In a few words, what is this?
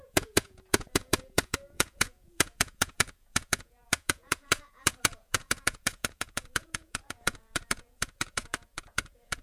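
clicking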